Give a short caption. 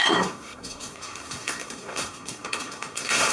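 Kitchen utensils clanking and scraping against a bowl and a stainless steel pot.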